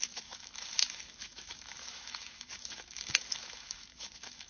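Clear slime packed with Bingsu beads being stretched and pulled by hand, giving a crunchy crackle of many small clicks, with louder snaps about one second and three seconds in.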